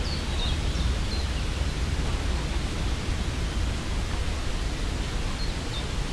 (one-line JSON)
{"title": "Aukštadvario seniūnija, Litauen - Lithuania, countryside, at lake", "date": "2015-07-05 08:00:00", "description": "In the morningtime on a mild sunny summer day at a lake. The sounds of the morning birds, wind waves crossing the lake and mving the reed, a plane crossing the sky.\ninternational sound ambiences - topographic field recordings and social ambiences", "latitude": "54.62", "longitude": "24.65", "altitude": "156", "timezone": "Europe/Vilnius"}